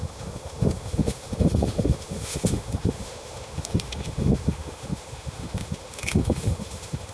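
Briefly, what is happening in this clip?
Handheld outdoor recording.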